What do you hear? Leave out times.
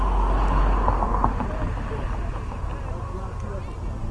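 Cars passing close along the road.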